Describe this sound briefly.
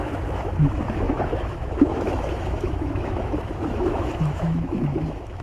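Strong tidal current rushing and gurgling past an underwater camera, with small irregular gurgles.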